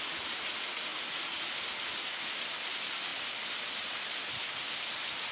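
A steady, even hiss with no change in level throughout.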